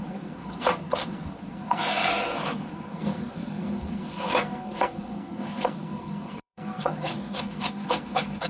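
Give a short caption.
Chef's knife chopping onion and ginger on a plastic cutting board.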